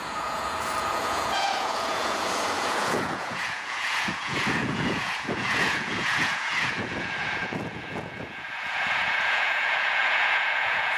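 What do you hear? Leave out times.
NMBS M4 coach passenger train approaching and passing at high speed right beside the track.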